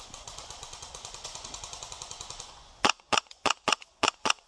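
WE P90 airsoft replica running on HPA (compressed air), firing semi-auto: sharp, loud shots about three a second, starting about three seconds in. Before them, a faint fast rattle of clicks.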